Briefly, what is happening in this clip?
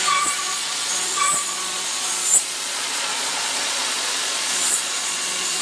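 Kitamura Mycenter HX250G horizontal machining center running its spindle at high speed with an end mill machining a metal block.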